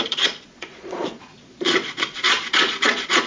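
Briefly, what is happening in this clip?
Rapid scraping strokes as the perished foam surround and its old glue are scraped off the edge of a speaker cone and frame. The scraping comes in three spells separated by short pauses.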